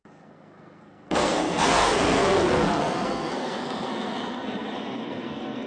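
THAAD interceptor missile's solid rocket motor launching: a faint hiss, then a sudden loud blast about a second in, followed by a sustained rushing roar that slowly fades.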